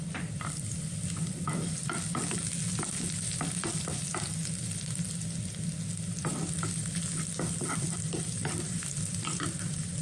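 Chopped garlic, cumin seeds and curry leaves sizzling in hot oil in a nonstick frying pan, with a wooden spatula scraping and tapping the pan in two spells of stirring strokes.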